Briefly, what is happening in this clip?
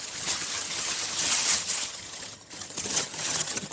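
Thin plastic shopping bag crinkling and rustling as it is handled, on and off with brief lulls.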